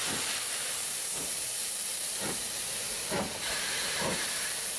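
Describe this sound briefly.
Steam locomotive letting off steam, a loud steady hiss.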